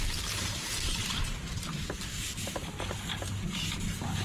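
Towel rubbing and scuffing across a new cast-iron brake rotor, wiping off brake cleaner and the factory oil coating, with small clicks as the hand shifts on the metal.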